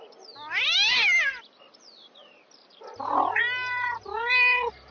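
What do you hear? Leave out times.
Domestic cats meowing: a string of separate meows from different cats. It opens with three long, even-pitched meows.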